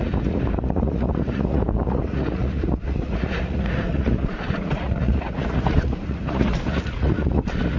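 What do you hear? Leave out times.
Wind buffeting an action camera's microphone on a downhill mountain-bike descent, over the rumble of tyres on a dirt trail and a constant clatter of the bike over bumps.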